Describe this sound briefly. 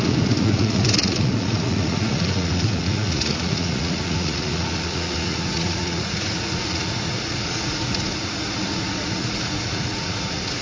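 Jet airliner's engines and wheels heard from inside the cabin during the landing roll on a wet runway.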